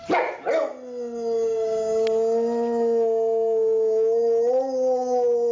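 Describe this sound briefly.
A tornado siren sounds a steady tone.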